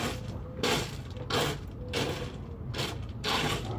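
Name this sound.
scraping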